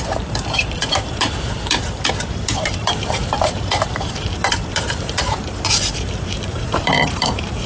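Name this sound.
stirring pot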